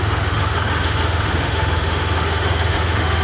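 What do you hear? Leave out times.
John Deere 5050 E tractor's three-cylinder diesel engine running steadily at low speed.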